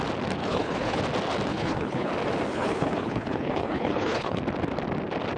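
Wind on the microphone and road noise from a car driving through city traffic, a steady loud noise.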